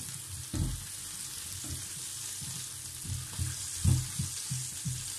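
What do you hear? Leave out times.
Garlic and onion sautéing in rendered pork fat in a frying pan, a steady sizzle, while a wooden spatula stirs them with repeated soft knocks and scrapes against the pan.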